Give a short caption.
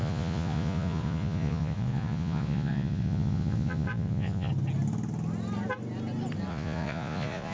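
Parade vehicles driving slowly past close by.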